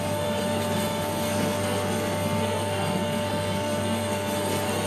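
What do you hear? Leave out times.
Electric motor of a lapidary grinding wheel running steadily with a whine and hum.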